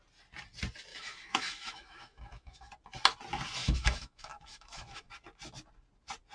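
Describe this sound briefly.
A sheet of stiff cardstock folded by hand along its scored creases: quiet, irregular rustling and crackling of the paper as it bends and slides, with small clicks.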